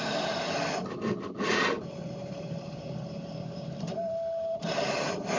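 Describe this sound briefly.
Makera Carvera desktop CNC mill's motors running through a series of short moves during an automatic tool change.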